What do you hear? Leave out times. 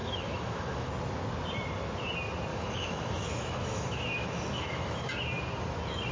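Outdoor ambience.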